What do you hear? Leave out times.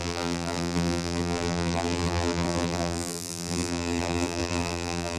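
R142 subway train pulling out along an underground station platform: a steady rumble of wheels on the rails under two long high steady tones.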